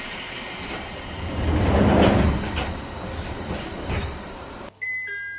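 Commuter train's sliding doors closing, with a heavy thud about two seconds in as the door leaves shut. Near the end, after a sudden change in background, a two-note descending chime begins.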